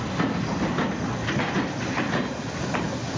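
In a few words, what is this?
steam train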